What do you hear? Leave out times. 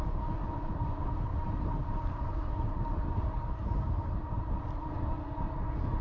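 Wind buffeting the microphone of a bike moving along a paved path, a heavy rumbling rush, with a steady whine underneath.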